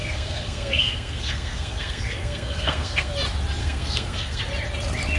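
Zebra finches chirping and fluttering their wings as a flock perches and feeds on a hand. A lower, drawn-out call repeats about once a second behind them, over a steady low rumble.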